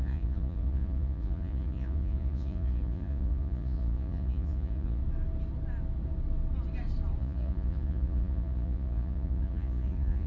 Neiwan Line, 新竹縣竹東鎮 - Old train inside
Old train inside, Neiwan Line